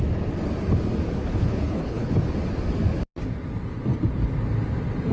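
Steady low rumble of a car driving, heard from inside the cabin, broken by a sudden brief dropout a little past halfway.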